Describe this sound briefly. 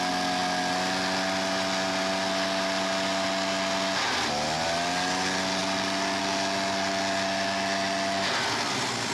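Husqvarna 150BT backpack blower's rebuilt 50cc two-stroke engine running.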